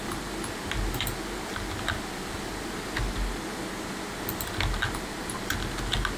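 Scattered, irregular clicks of a computer keyboard and mouse being worked, over faint room noise, with a small cluster of clicks past the middle.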